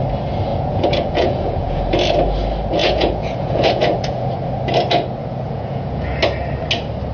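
Ratchet clicking in short, irregular bursts as the nut on a lower control arm cam bolt is snugged down by hand, not yet torqued.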